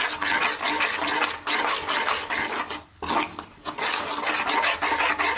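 Metal spoon scraping and stirring gram flour roasting in hot ghee in a steel kadhai, with a sizzle underneath; the stirring stops briefly twice. The besan is at the early frothy stage of roasting.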